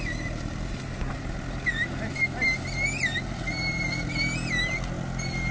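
Farm tractor engine running with a steady low drone, with high chirping whistles repeating over it from about one and a half seconds in.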